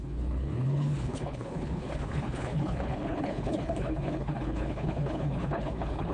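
An old Toyota car's engine, heard from inside the cabin, revs up about half a second in as the car pulls away, then keeps running as it drives on, with a lot of rattling from the body.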